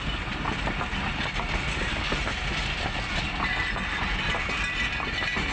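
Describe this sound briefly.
Passenger coaches of an arriving Pakistan Railways express train rolling past, a steady rumble and clatter of wheels on the rails.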